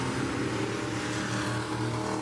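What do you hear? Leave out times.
Engines of vintage-bodied dirt-track race cars running hard around the oval, repeatedly rising and falling in pitch as the cars accelerate and lift.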